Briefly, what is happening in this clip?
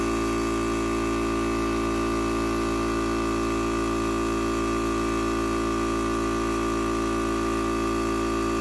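Yong Heng 300-bar electric high-pressure PCP air compressor running steadily, pumping an air rifle's air cylinder from 200 up toward 250 bar.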